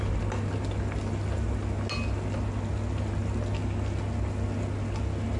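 Pot of beef and vegetable soup simmering on the stove, a soft steady bubbling over a low hum. A few light clicks, and one sharp ringing clink on the metal pot about two seconds in.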